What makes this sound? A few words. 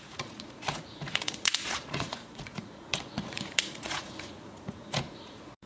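slime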